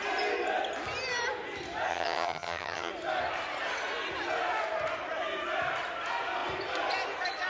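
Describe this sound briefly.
A basketball bouncing on a hardwood gym floor during play, with short irregular thuds, under a constant chatter of many spectators' voices echoing in a large gymnasium.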